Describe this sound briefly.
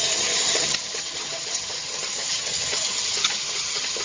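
Flanken-cut beef short ribs in Korean barbecue sauce sizzling steadily on a gas grill's grates.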